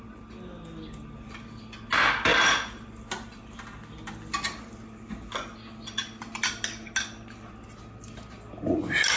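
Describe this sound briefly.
Metal spoon clinking and tapping against a glass bowl and a metal roasting pan and rack as marinade is spooned over a leg of lamb. The clinks come irregularly.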